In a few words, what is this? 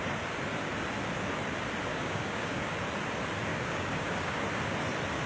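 waterfall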